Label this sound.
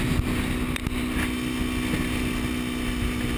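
motorcycle engine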